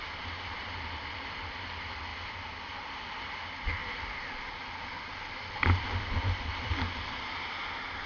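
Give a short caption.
Surf wash and foaming water around a sea kayak, heard from a camera low on the boat: a steady rushing hiss. A few short knocks cut through it.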